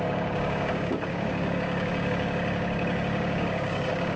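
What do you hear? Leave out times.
Mahindra 1626 compact tractor's diesel engine running steadily.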